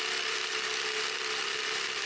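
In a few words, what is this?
rotary hammer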